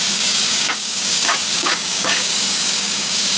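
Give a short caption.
Vegetables and meat stir-frying in a hot nonstick frying pan: steady sizzling, with a metal slotted spoon clicking and scraping against the pan as the food is tossed.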